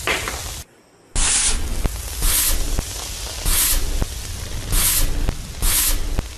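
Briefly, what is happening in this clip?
A steady low rumble.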